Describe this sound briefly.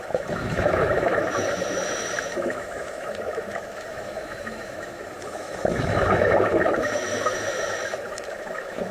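Scuba diver breathing through a regulator underwater.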